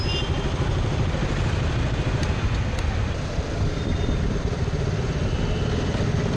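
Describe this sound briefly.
KTM Duke 200's single-cylinder engine running as the motorcycle rides through traffic, over a steady low rumble.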